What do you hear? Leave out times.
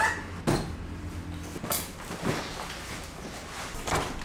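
Backpack zippers being pulled and bag fabric rustling as gear is packed, with a few sharp knocks scattered through.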